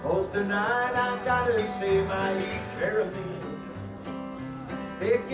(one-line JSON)
{"title": "night ferry, solo entertainment aboard", "description": "recorded on night ferry trelleborg - travemuende, august 10 to 11, 2008.", "latitude": "55.18", "longitude": "13.04", "timezone": "GMT+1"}